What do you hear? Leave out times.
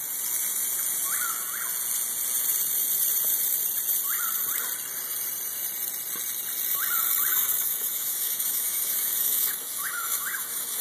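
Electric bug zapper's high-voltage grid arcing on and on through an insect lodged across it.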